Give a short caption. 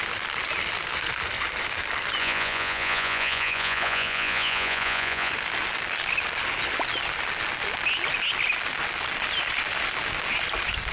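Light rain falling on open water: a steady patter of drops on the surface, with a few faint short chirps now and then.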